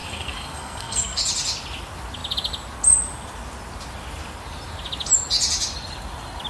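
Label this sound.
birds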